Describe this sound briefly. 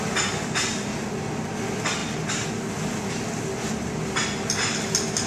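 A long slicing knife cutting through a rested grilled steak on a wooden cutting board, the blade knocking and clinking on the board with each stroke in short irregular clusters, over a steady background hum.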